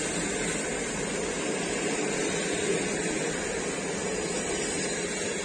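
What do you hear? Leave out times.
PKP Intercity passenger coaches of a departing train rolling past on the track: a steady rumble and hiss of wheels on the rails.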